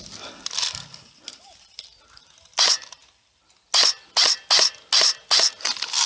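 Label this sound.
airsoft gun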